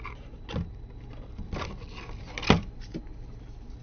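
Trading cards in clear plastic sleeves and holders being handled on a table: scattered soft clicks and rustles, with one sharper click a little under three seconds in.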